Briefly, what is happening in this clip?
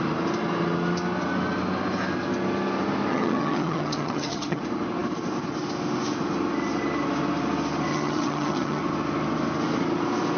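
Dennis Dart single-deck bus engine heard from inside the saloon, pulling the bus along with the revs climbing and dropping back through gear changes.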